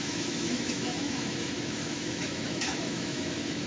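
Steady hum and hiss of a kitchen range hood fan running over a gas stove while a wok of vegetables is stir-fried. A brief utensil clink comes near three seconds in.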